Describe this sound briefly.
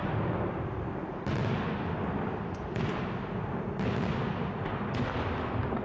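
Daylight aerial firework shells bursting overhead.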